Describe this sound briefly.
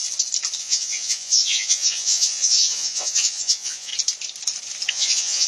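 Salmon frying in a skillet of hot vegetable oil, sizzling with a dense run of sharp little pops and crackles.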